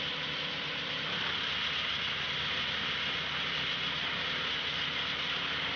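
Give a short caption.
Morbark towable wood chipper running steadily at speed.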